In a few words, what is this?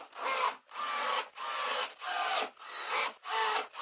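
power tools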